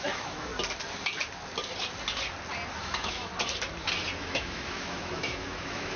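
Metal spatula scraping and clanking against a steel wok while petai beans, egg and chicken sizzle in hot oil, with irregular sharp strikes about twice a second over steady frying.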